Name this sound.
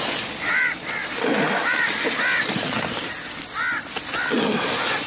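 leaf rustling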